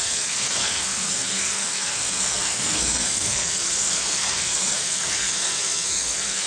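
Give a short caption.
Water from a hand-held sink sprayer hissing steadily onto a print in a stainless-steel sink, as the print is rinsed out.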